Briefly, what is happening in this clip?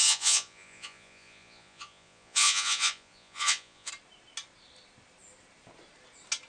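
Steel crossguard and pommel being slid onto a longsword blade's tang for a dry fit: a series of short metal-on-metal scrapes and clinks.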